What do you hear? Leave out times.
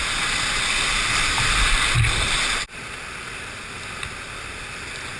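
Steady rush of river whitewater.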